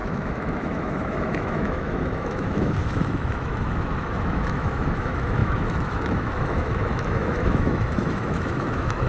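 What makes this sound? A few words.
wind noise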